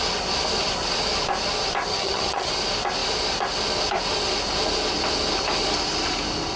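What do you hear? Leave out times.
A smoke generator venting white vapour up a black stack, with a steady hiss and about a dozen sharp clicks at uneven intervals.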